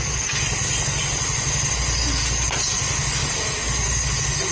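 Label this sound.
insects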